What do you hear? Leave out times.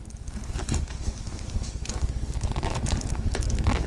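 Plastic shrink-wrap on a Blu-ray case crinkling and crackling as it is picked at and peeled off, in an irregular run of small crackles with a few sharper, louder ones.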